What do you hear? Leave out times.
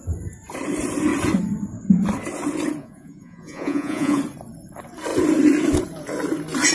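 Milk squirting from a cow's teats into a steel pot already holding milk, drawn by hand.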